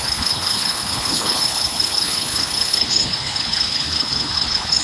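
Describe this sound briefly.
A steady chorus of night insects.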